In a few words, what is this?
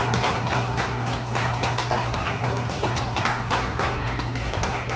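applause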